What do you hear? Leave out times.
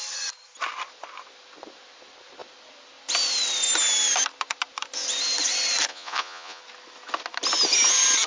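Cordless drill driving screws into treated pine roof trusses in five separate runs.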